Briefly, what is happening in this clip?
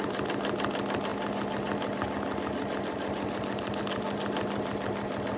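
Domestic sewing machine running steadily in free-motion quilting, with rapid needle strokes over a constant motor hum.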